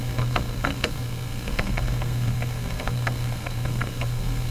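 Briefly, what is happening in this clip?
Computer keyboard keys clicking as a word is typed.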